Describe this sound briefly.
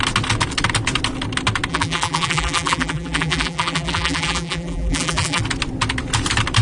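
Fast, steady typing on a computer keyboard.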